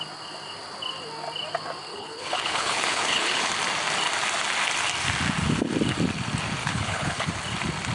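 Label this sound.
insect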